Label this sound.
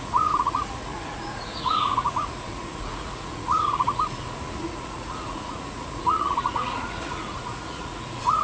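dove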